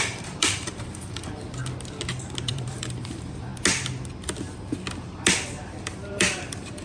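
Plastic laptop screen bezel snapping onto the display lid as it is pressed into place: about six sharp, separate clicks of its clips catching, irregularly spaced, the loudest about five seconds in.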